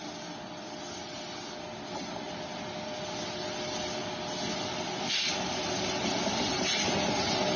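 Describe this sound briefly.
Freight train hauled by two electric locomotives approaching and passing close by. It grows steadily louder, with two sharp clicks on the approach, and is loudest as the locomotives go past, with a faint steady tone over the noise. It eases a little as the box wagons roll by.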